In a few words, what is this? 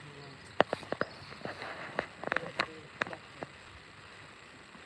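clicks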